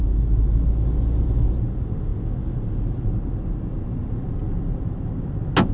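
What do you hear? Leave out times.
Steady road and engine rumble inside a moving Kia Seltos's cabin.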